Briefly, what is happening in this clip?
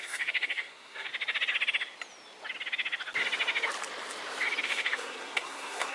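A chorus of frogs croaking.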